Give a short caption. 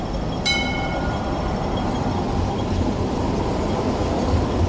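Hong Kong Light Rail cars running on track: a steady rumble of wheels and running gear.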